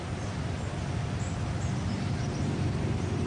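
Steady low background hum with a few faint, short, high chirps from birds.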